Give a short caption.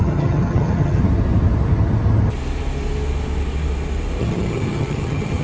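A vehicle driving, its engine and road noise making a steady low rumble.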